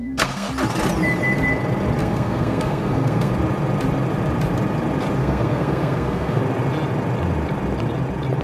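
Isuzu D-Max's 3.0-litre 4JJ3-TCX turbo diesel started by remote start: it fires about half a second in, then idles steadily. A short high beep sounds at the start, and another about one and a half seconds in.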